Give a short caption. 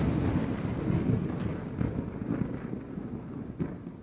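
Thunder rumbling.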